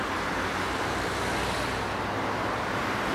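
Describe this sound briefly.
Steady road traffic: cars passing close by one after another, a continuous mix of engine and tyre noise.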